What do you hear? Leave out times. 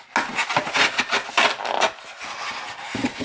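Cardboard box and paper packaging being handled.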